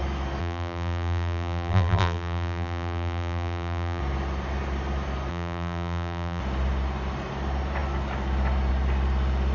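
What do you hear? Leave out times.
Backhoe loader's diesel engine running steadily, its speed rising and falling as the backhoe arm digs and shifts soil.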